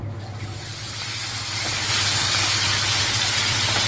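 Hot oil in a kadai sizzling as ground masala is spooned into it; the sizzle builds from about half a second in, jumps louder about one and a half seconds in and then holds steady.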